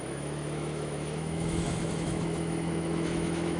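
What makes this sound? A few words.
scooter engine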